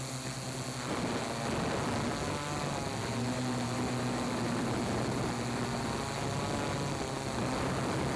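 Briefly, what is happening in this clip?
Tarot 680 Pro hexacopter in flight, heard from its onboard camera: a loud, steady buzz of six electric motors and propellers whose hum shifts up and down in pitch as the motors correct, over a rush of wind noise.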